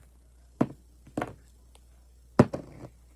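Small plastic slime tubs being set down on a tabletop: three sharp knocks, about half a second in, a little later, and near two and a half seconds in, the last followed by a lighter tap.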